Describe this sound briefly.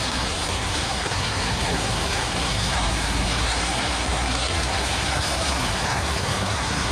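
Water running steadily with a continuous rushing hiss.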